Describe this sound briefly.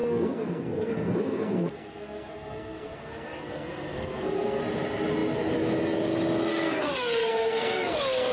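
Historic single-seater racing car engines at high revs on the straight.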